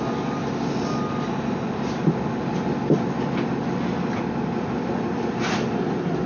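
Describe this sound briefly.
Inside a Nova Bus LFS city bus under way: its Cummins L9 diesel engine and drivetrain hum steadily, with scattered clicks and rattles from the cabin.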